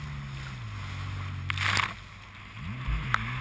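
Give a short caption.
Jet ski engine running at speed.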